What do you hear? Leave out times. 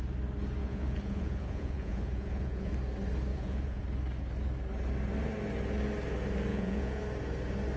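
Demag V72 mobile crane's air-cooled Deutz F4L912 four-cylinder diesel running steadily while the crane drives.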